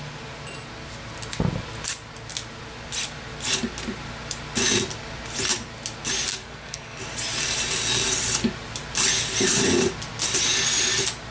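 Cordless drill running in three bursts of about a second each, drilling into a steel Dana 30 axle housing, after several clicks and taps of handling the drill and bits.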